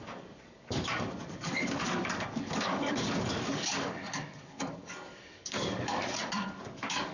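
Metal clattering and scraping as hands and a screwdriver work inside a sheet-metal cabinet, in irregular knocks and rattles with sharp hits about half a second in and again near the end.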